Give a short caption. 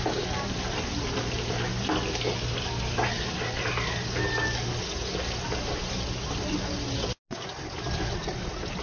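Galunggong (round scad) frying in hot oil in an aluminium wok: a steady sizzle, with a few light clicks of a slotted metal spatula against the pan.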